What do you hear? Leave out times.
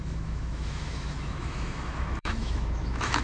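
Steady low rumble of wind on the microphone.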